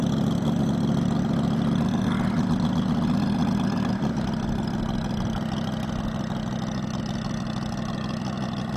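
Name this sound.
model aircraft engine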